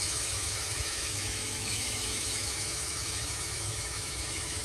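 Chopped tomatoes sizzling in hot oil with fried onion and spices: a steady hiss.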